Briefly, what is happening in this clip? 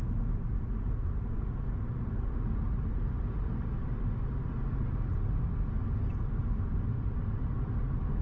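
A car driving along a road: steady low road and engine rumble that holds even throughout.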